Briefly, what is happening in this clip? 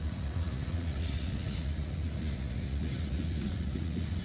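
CSX freight train passing close by: the diesel locomotives rumble past.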